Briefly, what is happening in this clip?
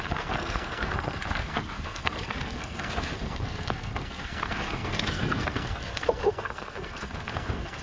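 Wind rushing over the camera microphone as an Ibis Ripley 29er mountain bike rolls down a loose, rocky trail, its tyres crunching over stones and the bike rattling with many small knocks.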